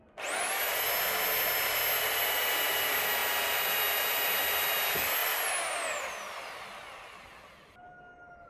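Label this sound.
power tool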